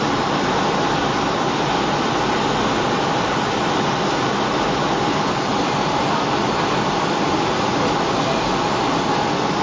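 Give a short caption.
Steady cabin noise inside a Boeing 757 airliner on its approach to land: an even rush of engine and airflow noise with a faint steady hum running through it.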